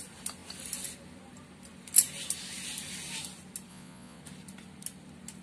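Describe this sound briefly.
Bangles clinking and jingling in quick spells, with short pauses, as a wooden rolling pin is pushed back and forth over paratha dough on a marble rolling board.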